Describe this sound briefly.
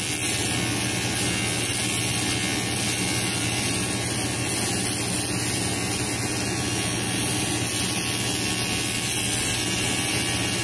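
Battery-powered pen-type electric facial hair trimmer buzzing steadily as it is moved in small circles over the eyebrow and upper lip.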